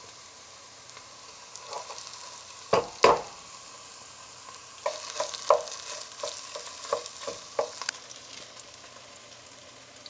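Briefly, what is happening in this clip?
Diced onion and tomato paste sizzling in oil in a pot, with a wooden spoon knocking and scraping against the pot as the paste is stirred in.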